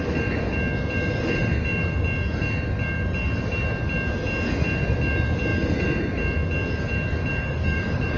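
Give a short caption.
Double-stack container train's well cars rolling past.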